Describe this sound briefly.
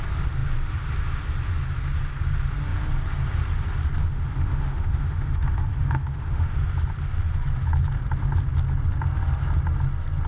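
Car engine revving up and down while the car slides on snow-covered ice. The camera is mounted outside on the car, so heavy wind rumble on the microphone runs under it throughout.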